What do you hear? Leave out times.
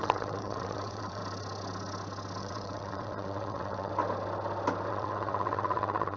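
An endmill cutting a round metal workpiece, under the steady hum of the milling machine's motor, with a few sharp ticks.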